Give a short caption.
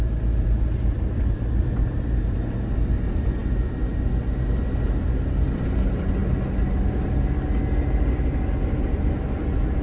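Car engine and road noise heard from inside the cabin while driving: a steady low rumble.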